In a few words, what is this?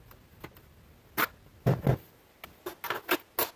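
string trimmer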